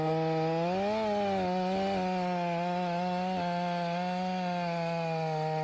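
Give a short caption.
Stihl 500i fuel-injected two-stroke chainsaw running at full throttle, cutting through a large white oak log, its engine pitch rising briefly several times.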